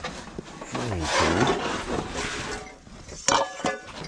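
Gear being rummaged out of a nylon backpack, fabric rustling and rubbing, with a man's low, drawn-out groan about a second in and two sharp clicks near the end.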